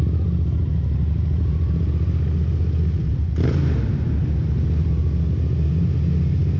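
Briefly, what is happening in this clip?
Motorcycle on the move: a steady, loud low rumble of engine and wind on the microphone.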